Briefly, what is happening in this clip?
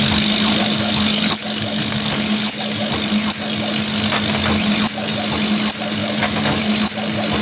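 CO2 laser engraver running a focus test at full power: the machine's steady hum.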